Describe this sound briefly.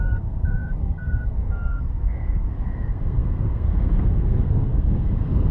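Paraglider's variometer beeping in short tones that step up and down in pitch, the climb tone that signals rising air, over loud, steady wind rushing across the microphone in flight.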